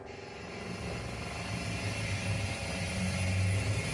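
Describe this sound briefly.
0 gauge model passenger train running through the station.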